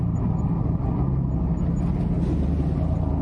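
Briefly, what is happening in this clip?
Diesel engines of several tandem road rollers running steadily while they compact fresh asphalt.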